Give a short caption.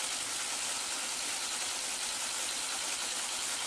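Old electromechanical teletype machines printing: a loud, rapid, continuous mechanical clatter of the print mechanism hammering characters onto paper.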